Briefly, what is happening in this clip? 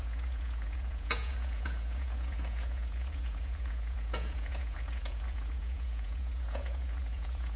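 Soy-based braising sauce bubbling and sizzling around filefish pieces in a nonstick frying pan.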